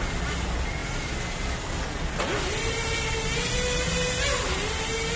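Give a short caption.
Electric 1/10 XRAY T4 touring car running, with tyre and drivetrain noise throughout.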